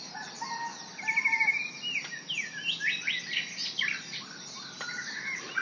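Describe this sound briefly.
Small birds chirping and twittering in quick, varied calls, over a steady high drone.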